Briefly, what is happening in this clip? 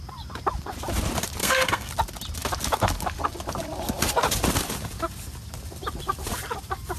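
Chickens clucking.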